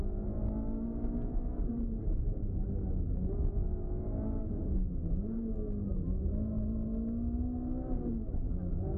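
Peugeot 206 rally car engine pulling hard from inside the cabin, its pitch climbing and then dropping back at gear changes or lifts about two, five and eight and a half seconds in, over steady road rumble.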